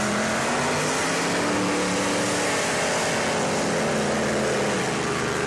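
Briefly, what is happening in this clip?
Grand Prix racing hydroplanes' V8 engines running at speed on the water, their pitch climbing and falling as the boats pass.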